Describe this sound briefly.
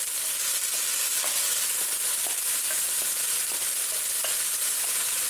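Diced onions sizzling in hot fat as they are tipped from a bowl into a stainless-steel pot, a steady frying hiss with a few light knocks against the pot.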